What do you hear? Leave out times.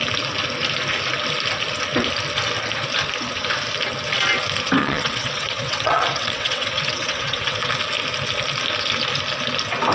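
Stuffed green chillies sizzling steadily in shallow oil in a nonstick frying pan. Metal tongs clink and tap against the pan a handful of times as the chillies are turned.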